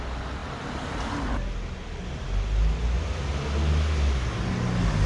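Street traffic: a motor vehicle's engine rumble passing close by, growing louder in the second half.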